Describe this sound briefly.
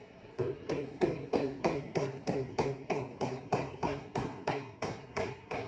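Hammer tapping a nail into a PVC wall panel.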